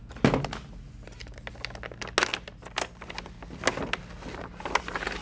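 Handling noise: a couple of sharp knocks as a portable radio is set down on a table, then the crinkle and rustle of a metallized anti-static EMP bag being opened and a radio pulled out of it.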